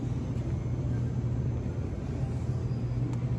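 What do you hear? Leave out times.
Steady low hum and rumble of supermarket background noise near the refrigerated display cases.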